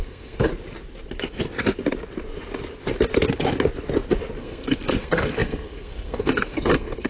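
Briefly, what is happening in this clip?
Metal climbing gear clinking and jangling (carabiners and the fixed chain against rock), with scuffs of boots on rock.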